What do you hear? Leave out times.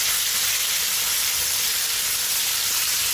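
Chicken thigh pieces frying in oil in a hot pan, with a steady sizzle and a few light clicks.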